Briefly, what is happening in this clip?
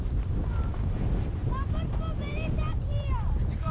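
Steady low rumble and hiss of snow spray and wind hitting a camera microphone held low over snow as the sleds are pulled along.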